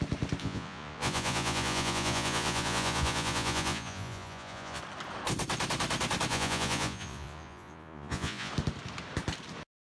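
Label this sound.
machine gun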